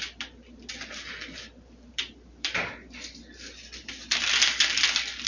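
Sprinkles shaken from a small shaker bottle onto a chocolate-dipped pretzel rod: scattered light ticks, then a dense pattering rattle for about a second and a half near the end.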